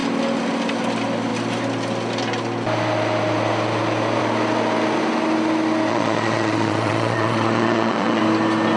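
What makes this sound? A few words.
tractor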